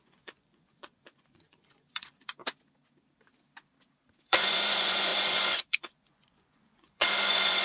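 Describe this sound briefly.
A drilling machine's spindle running in three short spells as holes are drilled through a glued stack of brass levers, with faint clicks between the spells; a low hum joins in during the last spell.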